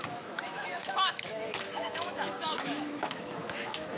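Beach volleyballs being struck by hands and forearms during rallies: a scattered series of sharp slaps, the loudest about three seconds in, over distant voices of players and onlookers.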